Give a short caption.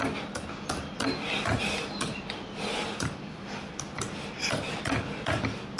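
Typing on a computer keyboard: a string of uneven key clicks.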